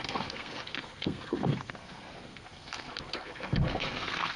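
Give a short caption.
Canoe paddle strokes in shallow creek water: splashing and dripping from the blade, with scattered sharp clicks and knocks.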